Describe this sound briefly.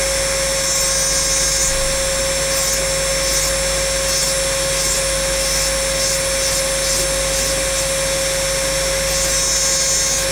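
High-speed rotary engraving drill running with a steady whine, a tiny diamond burr grinding into wet crystal glass, with a scratchy hiss that comes and goes as the burr works the surface.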